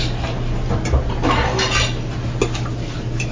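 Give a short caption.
A fork clicking and scraping against a plate while eating: scattered light taps.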